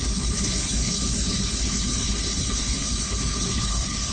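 Helicopter turbine engine and rotor running, heard from inside the cabin: a steady loud rush with a thin whine and a rapid low rotor beat underneath.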